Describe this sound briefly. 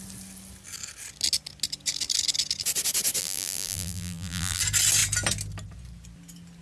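A parts-cleaning bath humming steadily while bubbles fizz around soaking metal parts.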